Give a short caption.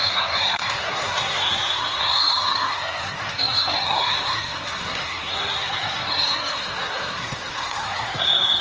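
Busy indoor volleyball hall din: many voices calling and chattering, ball hits, and short high squeaks, typical of sneakers on the sport court floor, repeating throughout.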